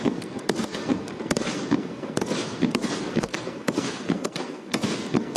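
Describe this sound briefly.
Hallmark Fireworks 'Organised Chaos' 174-shot compound firework cake firing.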